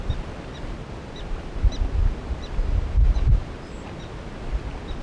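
Wind rumbling on the microphone in gusts, strongest about halfway through. Faint short high chirps repeat about twice a second underneath.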